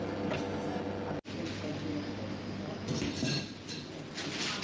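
Crockery and cutlery clinking in a bakery café over a steady low hum, with the busiest clatter about three seconds in and a brief dropout about one and a half seconds in.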